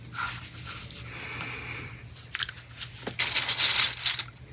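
Small plastic sewing clips being handled: a few light clicks, then, about three and a half seconds in, a louder rattling rustle lasting about a second as a hand rummages in a fabric bucket of clips.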